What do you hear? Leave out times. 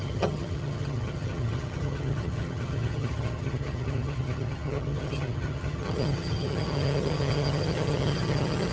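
A tuna purse seiner's diesel engine running with a steady low rumble.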